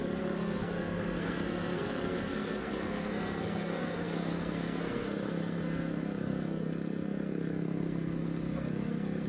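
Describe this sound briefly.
Motor scooter engine running steadily while riding along, with a hiss of wind and tyres on the wet road.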